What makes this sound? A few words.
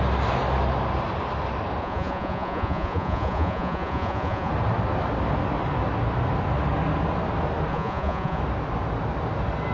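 bus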